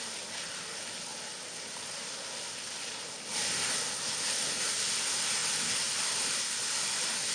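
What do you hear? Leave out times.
Handheld fire extinguisher discharging at a burning fuel pan.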